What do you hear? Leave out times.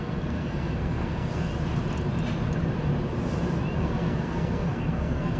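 Freight train of covered hopper cars rolling past at speed: a steady low rumble of steel wheels on the rails.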